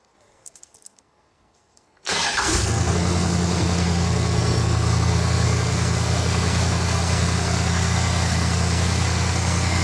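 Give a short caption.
A few clicks of the ignition key.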